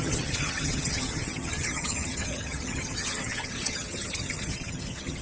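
Water being poured in a steady stream into a clay pot of simmering mocotó stew, adding liquid for a long slow cook.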